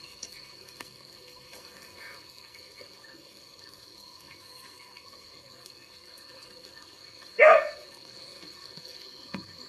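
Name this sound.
animal bark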